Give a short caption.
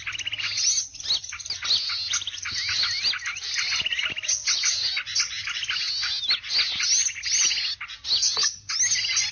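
Bird-lure recording of a noisy flock of small songbirds: many birds chirping, trilling and calling over one another in a dense, unbroken chorus of high-pitched notes.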